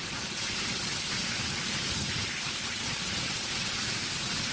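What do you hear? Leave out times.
Wind rushing over the action camera's microphone on a Yamaha R6 sportbike at motorway speed: a steady hiss, with the bike's inline-four engine low underneath.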